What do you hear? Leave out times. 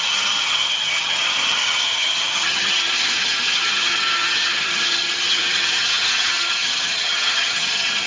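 A corded circular saw rips a long cut through a plywood sheet.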